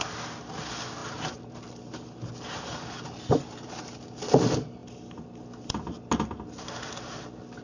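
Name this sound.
handling noise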